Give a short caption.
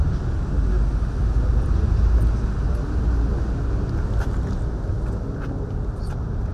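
Outdoor ambience: a steady low rumble with faint murmuring voices in the background.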